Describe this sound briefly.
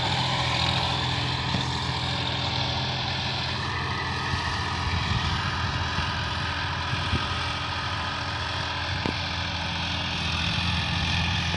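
Sonalika DI 50 RX tractor's diesel engine running steadily while pulling a rotary tiller through the soil.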